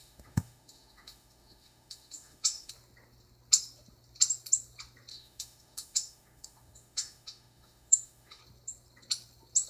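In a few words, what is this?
bird chirps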